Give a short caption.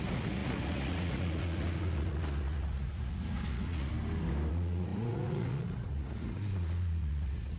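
Nissan enduro race car's engine heard from inside the cabin, running hard under racing load.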